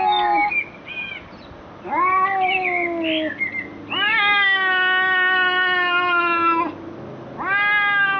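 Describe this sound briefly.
Domestic cats in a territorial standoff, yowling at each other in long, wavering, drawn-out calls that trade back and forth and sometimes overlap.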